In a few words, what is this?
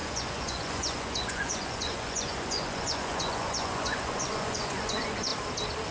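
insect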